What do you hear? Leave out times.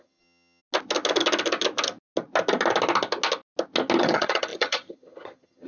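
Magnet balls clicking and rattling against each other in quick dense runs as panels of them are handled and snapped onto a structure.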